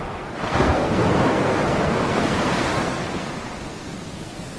Kilkeel Beach
Really close to the waves